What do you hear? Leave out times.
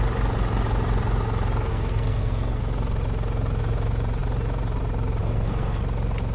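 Steady engine drone from an electrofishing boat: the generator that powers the shocking booms, running together with the boat's outboard motor, holding an even pitch with no change in speed.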